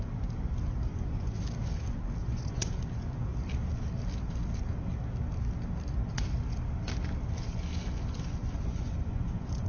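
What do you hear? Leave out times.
Steady low rumble of outdoor air on a handheld microphone, with rustling pea vines and a few sharp clicks as a hand handles the plants and pods.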